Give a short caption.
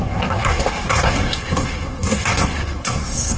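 Black spatula scraping and tapping against the inside of a stainless steel pot while stirring, in irregular clicks and scrapes.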